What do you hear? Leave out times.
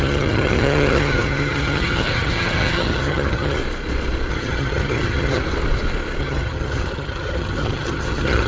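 Hero XPulse 200 4V motorcycle's single-cylinder engine running under way.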